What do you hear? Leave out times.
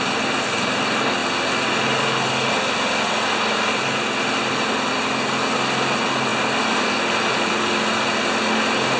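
Old Tecumseh single-cylinder lawn mower engine running steadily at a constant speed, freshly restarted after a homemade intake repair following 20 years in a shed.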